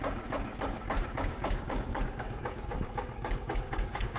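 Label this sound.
tractor engine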